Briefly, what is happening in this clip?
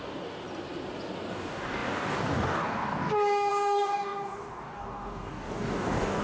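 Italian diesel railcars running past on the rails: a steady engine drone with wheel noise, swelling as each train passes.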